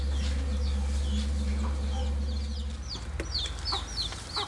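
Chickens calling in a run of short, high, falling peeps that come more often in the second half, over a steady low rumble that drops away about three seconds in.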